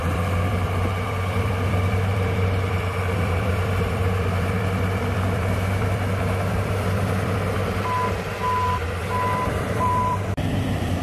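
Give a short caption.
Heavy diesel earthmoving machine running steadily under load.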